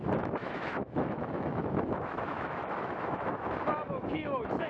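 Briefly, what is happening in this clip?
Steady wind noise buffeting the microphone of a moving camera.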